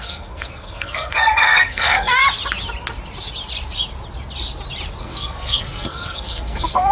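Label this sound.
rooster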